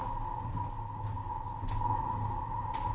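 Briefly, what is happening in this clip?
Hoofbeats of a horse loping on soft arena dirt, over a steady hum.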